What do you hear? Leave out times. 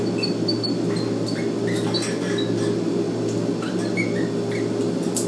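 Canary chicks cheeping in the nest.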